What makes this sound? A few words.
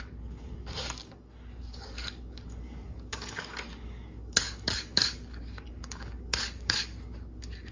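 drill chuck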